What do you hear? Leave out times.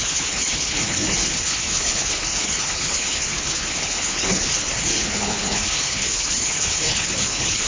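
A steady high-pitched hiss.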